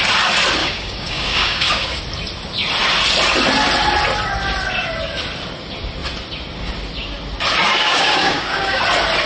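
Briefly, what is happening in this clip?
Clothes being washed by hand in plastic basins: wet cloth sloshing and being wrung.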